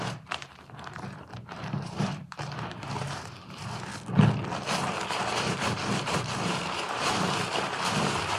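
Hands squeezing and kneading a sponge soaked in thick white soap lather: wet squishing with crackling foam. A louder squelch comes about four seconds in, after which the squishing goes on more steadily.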